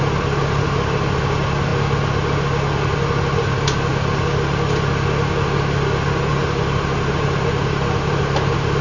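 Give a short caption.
Steady engine and drivetrain hum heard from inside an Alexander Dennis Enviro400 double-decker bus, a low drone that holds even throughout.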